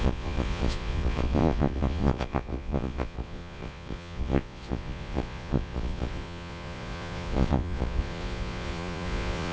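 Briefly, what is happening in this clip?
Road noise from a passing vehicle with wind on the microphone, a steady rumble broken by many short knocks and thumps.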